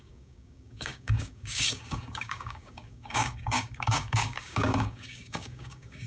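Creative Memories tape runner laying adhesive onto the back corners of a paper photo mat: several short scratchy strokes, most of them in the second half.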